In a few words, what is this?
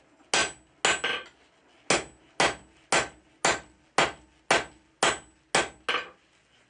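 hammer on anvil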